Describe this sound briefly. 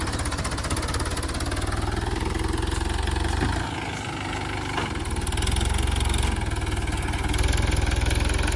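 Mahindra Yuvo tractor's diesel engine working hard under heavy load, straining to pull a loaded trailer out of soft sand.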